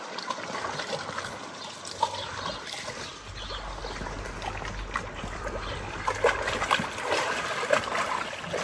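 Lake water lapping and splashing against a stone shore wall: a busy patter of small splashes and trickles that grows louder in the last few seconds.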